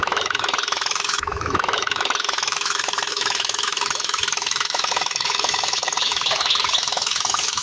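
Small motor of a plastic-bottle toy boat running steadily with a fast buzzing rattle as it drives the propeller.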